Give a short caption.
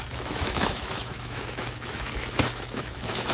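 Packaging crinkling and rustling in irregular crackles as a small item is unwrapped by hand.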